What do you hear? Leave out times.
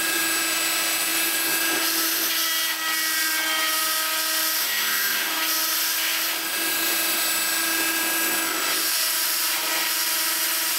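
A rotary tool serving as the spindle of a small CNC router whines steadily as it mills, over the rushing hiss of a vacuum hose held at the cut.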